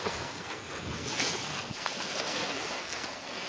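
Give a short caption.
Sea water rushing and splashing past the bow of a Stewart 34 sailing yacht under way.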